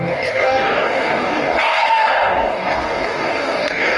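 Television audio picked up in the room: a steady hiss-like haze with a faint, muffled voice in it.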